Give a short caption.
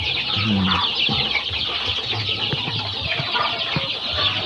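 A large flock of about 400 chicks, around 40 days old, peeping continuously, with many high cheeps overlapping.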